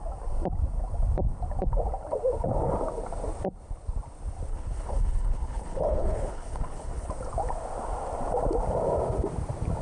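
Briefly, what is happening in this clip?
Muffled underwater sound picked up through a waterproof camera housing: a steady low rumble of moving water.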